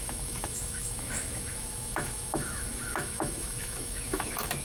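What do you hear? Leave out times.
About ten sharp, separate clicks at uneven intervals from the rocker switch and keypad buttons of a Generac Nexus generator controller being pressed. There is no engine sound.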